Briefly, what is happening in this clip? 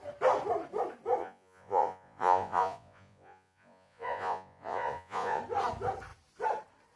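A young dog barking over and over in quick runs of short barks, with a few brief pauses between the runs.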